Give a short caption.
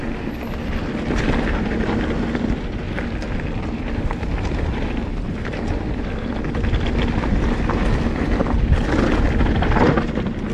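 Wind buffeting an action camera's microphone while a mountain bike rolls fast over a gravel and dirt trail. Tyres rumble steadily, and the chain and frame clatter at each bump.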